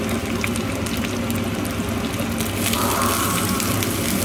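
Pork trotters frying in a pot with shallots, garlic and ginger: a steady sizzle that brightens about three seconds in, as tongs start turning the pieces.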